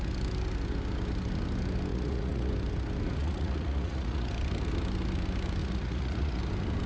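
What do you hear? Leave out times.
Heavy diesel engines of a CAT AP655F asphalt paver and the dump truck feeding it, running steadily in a continuous low drone.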